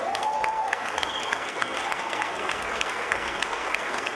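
Audience applauding steadily, with a couple of short cheers from the crowd.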